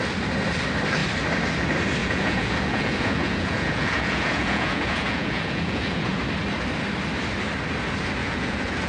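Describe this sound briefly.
Freight cars of a Norfolk Southern manifest train rolling past at close range.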